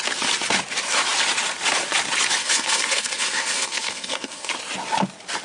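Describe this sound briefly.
Plastic bags and foam wrap crinkling, rustling and tearing as a boxed puzzle cube is unwrapped.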